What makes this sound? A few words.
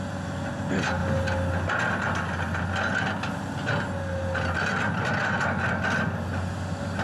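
excavator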